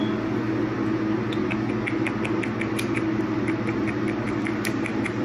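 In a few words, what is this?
ferret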